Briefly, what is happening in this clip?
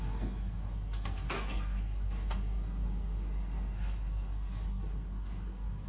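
Railway station ambience.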